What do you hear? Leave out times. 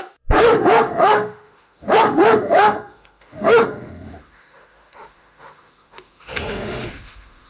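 Dogs barking.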